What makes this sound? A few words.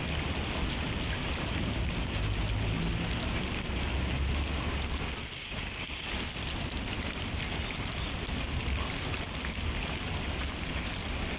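rain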